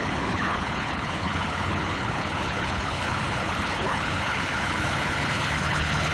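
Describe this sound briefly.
Heavy fire-apparatus diesel engines running in street traffic.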